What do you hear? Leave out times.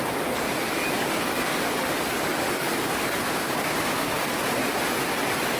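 Stream water rushing over a rock ledge in a small cascade.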